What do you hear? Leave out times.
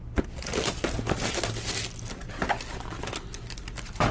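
Foil wrapper of a 2020 Topps Tier One baseball card pack being torn open and crumpled by hand: irregular crinkling and tearing.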